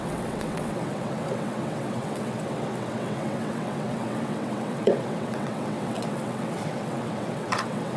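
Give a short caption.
French fries sizzling steadily as they deep-fry in a small pan of hot oil.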